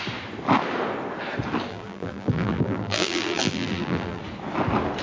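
Wushu broadsword performer's feet stamping and landing on the carpeted floor: about half a dozen sharp thuds at irregular intervals.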